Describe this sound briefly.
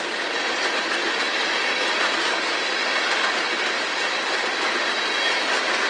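Empty coal gondola cars of a freight train rolling past at a steady speed: the even, unbroken noise of steel wheels running on the rails.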